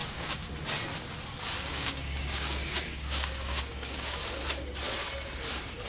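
Footsteps, two or three a second, each with a crisp crinkle of plastic sheeting underfoot, over a low hum.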